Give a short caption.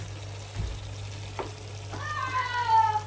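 Raw chicken pieces sizzling steadily in hot oil and masala in a wok, with a few light clicks of the spoon against the pan.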